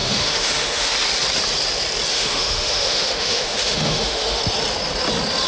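Axial SCX10 III scale RC crawler with a Holmes Hobbies Trailmaster 550 brushed motor, driving slowly over rock and dry leaves: a steady motor and gear whir with a few small clicks and crunches from the tyres, over a hiss of outdoor wind.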